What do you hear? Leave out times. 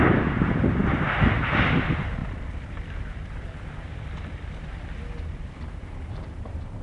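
Wind buffeting a phone microphone.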